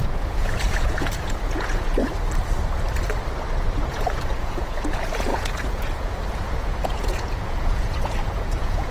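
A hooked trout splashing at the surface as it is drawn in to a landing net, with scattered small water splashes over a steady low wind rumble on the microphone.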